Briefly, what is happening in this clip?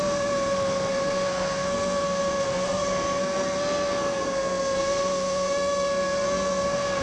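ImmersionRC Vortex 250 Pro FPV quadcopter's brushless motors and propellers, heard from its onboard camera: a steady high whine with overtones over a constant hiss, holding a nearly even pitch in cruising flight.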